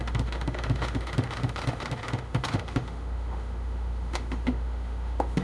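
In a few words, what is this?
stick blender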